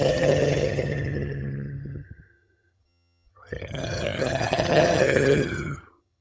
Monster Moan Groan Growl 2
beast, beasts, creature, creatures, creepy, dnd, dragon, dragons, dungeons, dungeonsanddragons, fantasy, growl, growls, horror, monster, noises, podcast, processed, rpg, scary, scifi